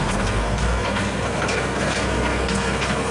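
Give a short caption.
Heavy diesel engine running.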